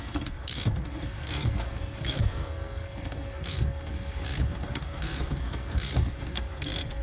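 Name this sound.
ratchet winder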